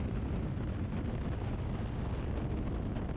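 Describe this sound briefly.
Loud, steady roar of freefall wind buffeting the camera microphone during a skydive, unbroken throughout.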